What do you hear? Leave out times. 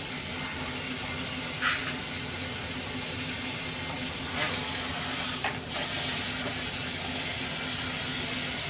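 Tap water running into a kitchen sink while pots and utensils are washed, with scattered clinks and knocks of metal and dishes.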